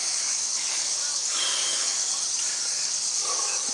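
Outdoor ambience: a steady high hiss, with a few short faint chirps through it.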